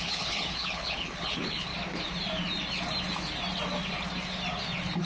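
Chickens peeping and clucking: many short, high, falling chirps throughout. A few quick knocks come near the end.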